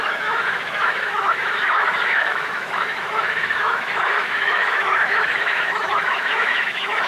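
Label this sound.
frogs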